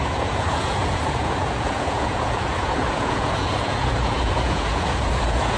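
Soy chunk curry boiling in a pan on the stove, a steady bubbling, rushing noise.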